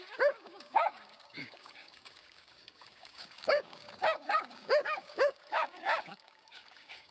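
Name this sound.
dog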